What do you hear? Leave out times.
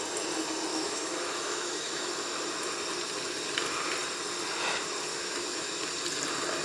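Water running into a stainless steel sink, steadily rinsing soap foam down the drain.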